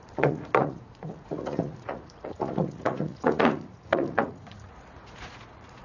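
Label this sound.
plywood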